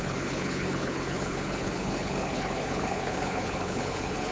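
A fishing boat's engine running steadily with a low, even hum.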